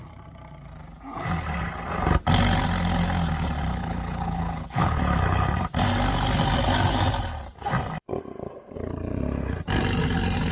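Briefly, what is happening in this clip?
Tiger roaring again and again: a run of long, loud roars separated by short pauses.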